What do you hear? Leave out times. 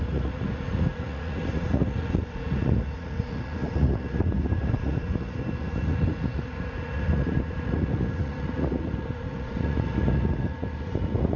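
Diesel engine of a digger derrick truck (International DT530 inline-six) running steadily to power the hydraulic boom while it is operated from the bed controls, with a steady whine of several high tones over the engine drone.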